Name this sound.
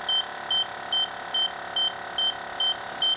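air compressor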